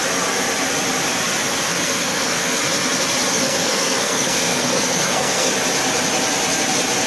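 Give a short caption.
Steady whirring machinery noise of a running EVA spiral hose extrusion line, its motors and blowers running continuously.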